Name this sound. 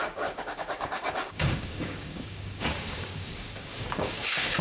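paper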